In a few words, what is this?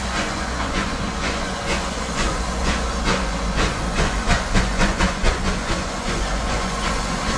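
steam locomotive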